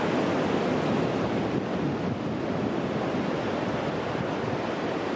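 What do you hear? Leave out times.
Ocean surf breaking on a sandy beach.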